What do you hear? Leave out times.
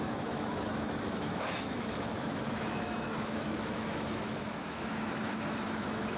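Electric goods locomotive standing at the platform with its equipment running: a steady mechanical hum with a constant low tone.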